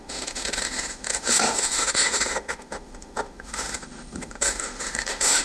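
Small scissors snipping through blue paper in a few separate cuts, the sharpest click about one and a half seconds in and a quick run of smaller snips near the end.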